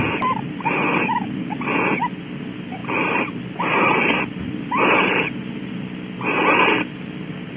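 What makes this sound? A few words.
barn owl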